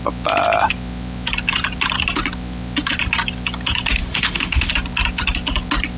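Typing on a computer keyboard: quick runs of keystrokes in bursts, starting about a second in.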